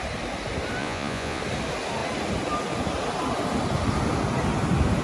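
Ocean surf breaking and washing up on a sandy beach, with wind buffeting the microphone in low gusty rumbles.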